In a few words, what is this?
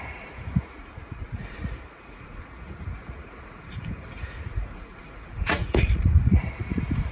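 bow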